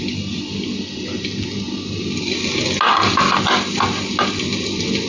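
A metal serving spatula tapping and scraping against a ceramic plate as a portion of dessert is slid off it: a quick run of sharp clicks about three seconds in, the first the loudest, over a faint steady hiss.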